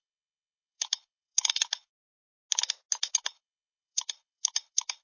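Computer mouse button clicks: sharp clicks in quick press-and-release pairs and short clusters of three or four, with dead silence between them.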